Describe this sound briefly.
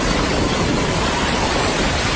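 Steady rain, a dense, even hiss of falling drops with no let-up or thunder.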